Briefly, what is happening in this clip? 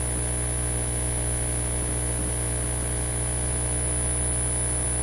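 Steady electrical mains hum and hiss with a thin high-pitched whine on top, unchanging throughout.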